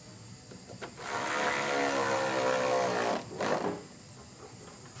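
Power ratchet on a long extension driving a bolt on the car's bumper bracket: it runs for about two seconds with a whine and hiss, then gives one short burst.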